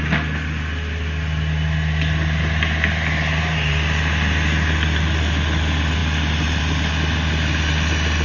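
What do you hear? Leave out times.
Hitachi mini excavator's diesel engine running steadily as it works, with scattered light knocks and clanks from the digging.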